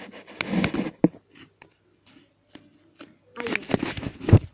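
Handling noise from the recording device being picked up and moved by hand: scattered clicks and rustles, a quiet stretch in the middle, then a denser run of knocks and rubbing near the end.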